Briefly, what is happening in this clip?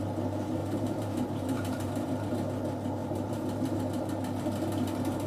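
Electric drain-cleaning machine running steadily, its motor turning a coiled spring cable down a clogged floor drain.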